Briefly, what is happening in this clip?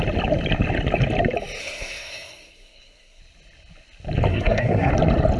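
Underwater breathing of a diver on a regulator.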